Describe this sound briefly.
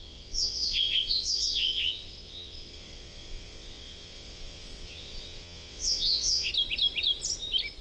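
European pied flycatcher singing.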